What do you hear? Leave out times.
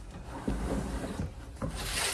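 Cardboard packaging being handled during unboxing: rustling and scraping of cardboard, with a few knocks and thumps as parts are lifted out.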